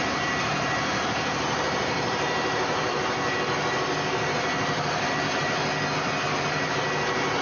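Large diesel generator set running steadily, a loud even engine drone with a thin steady whine over it.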